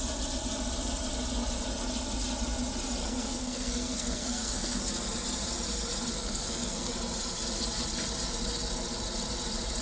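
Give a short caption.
Narrow-gauge steam locomotive hissing steam steadily, with a faint whine underneath.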